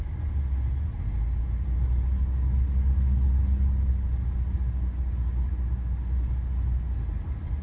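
Low, steady rumble of a car driving, heard from inside the cabin: engine and road noise, a little louder from about half a second in.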